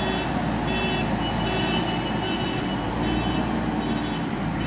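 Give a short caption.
JCB backhoe loader's diesel engine running steadily while it works the gravel.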